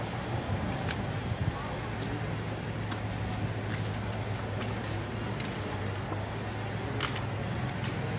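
Background noise: a steady low hum and hiss with indistinct voices and a few faint clicks.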